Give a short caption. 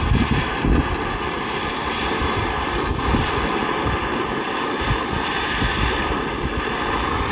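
Handheld gas torch burning with a steady hiss as it heats a knife blade.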